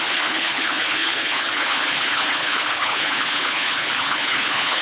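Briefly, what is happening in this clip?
Hexacopter's electric motors and propellers running steadily in flight, heard from a camera mounted on the frame: an even rushing hum with faint steady tones underneath.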